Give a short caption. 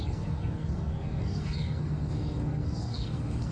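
Small birds chirping in short, quick calls, a few of them sliding down in pitch, over a steady low rumble.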